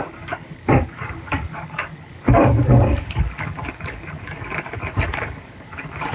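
Plastic project bags crinkling and rustling as they are handled, with irregular small clicks and a louder bout of rustling about two and a half seconds in.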